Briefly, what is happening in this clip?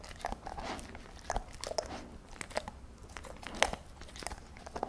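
Labrador retriever chewing raw duck close to the microphone: a dense, irregular run of wet crunches and clicks as it bites and works the meat in its jaws.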